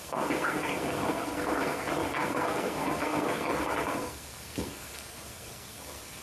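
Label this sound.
hookah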